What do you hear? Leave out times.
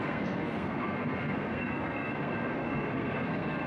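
BNSF double-stack intermodal container train rolling past: a steady rumble of wheels on rail, with scattered sharp clanks from the cars and a thin, steady high-pitched squeal.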